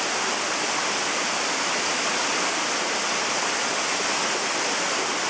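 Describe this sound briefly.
Small waterfall on a mountain stream pouring over rock into a plunge pool: a steady, even rush of falling water.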